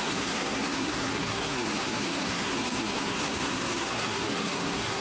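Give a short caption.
Belarus 250 (T-25) tractor's two-cylinder air-cooled diesel running steadily under load, driving the PTO mower through tall weeds.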